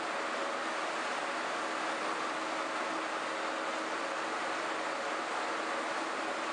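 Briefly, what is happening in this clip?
Steady hydraulic machinery noise with a faint constant hum, from the hydraulic system working the cylinder that folds a steel spud upright on an amphibious excavator pontoon.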